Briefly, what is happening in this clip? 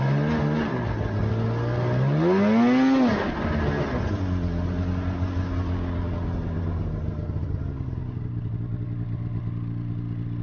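A motor vehicle engine revving up in rising surges and easing off.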